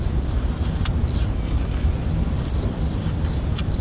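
A small bird chirping repeatedly: short high chirps, often in quick pairs, several times a second, over a quiet outdoor background. Two sharp clicks sound, one about a second in and one near the end.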